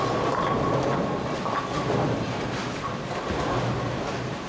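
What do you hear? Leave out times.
Bowling-centre din.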